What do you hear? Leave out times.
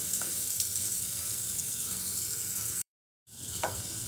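Chopped onions sizzling as they fry in hot oil and ghee in a steel pot, with a few light taps of a wooden spatula.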